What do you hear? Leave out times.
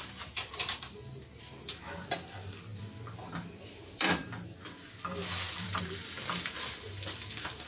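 Spinach omelette sizzling in a nonstick frying pan while a silicone spatula scrapes and rolls it, with scattered light taps.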